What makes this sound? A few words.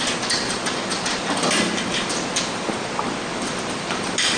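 dog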